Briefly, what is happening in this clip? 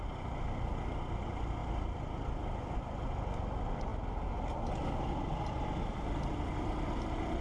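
Motorcycle engine running on the move, its pitch climbing slowly in long stretches and dropping back a few times, over steady wind and road noise.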